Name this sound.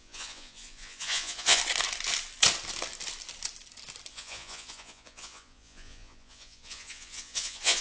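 card pack wrapper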